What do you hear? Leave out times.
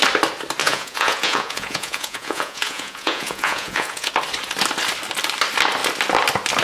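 Thick plastic MRE outer pouch being twisted, pulled and torn open by hand: a long run of irregular crinkling and crackling as the tough bag resists.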